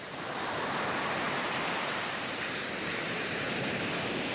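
Sea surf breaking and washing up a sandy beach: a loud, steady rush of waves that swells up about half a second in.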